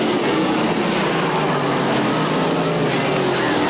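Several stock-car racing engines running hard around the track, their pitches rising and falling as the cars go by.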